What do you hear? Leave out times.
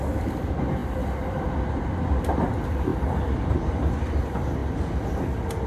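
Yamanote Line electric commuter train running on the rails, rumbling, with a few sharp clicks from the track. Its motor whine falls slowly and steadily in pitch and the running noise fades, as the train slows for the next station.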